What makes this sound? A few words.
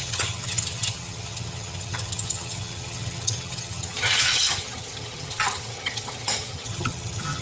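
electric hob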